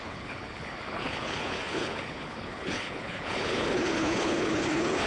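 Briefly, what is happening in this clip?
BMW G650GS single-cylinder engine under way, its note rising and falling with the throttle, under heavy wind rush on the microphone.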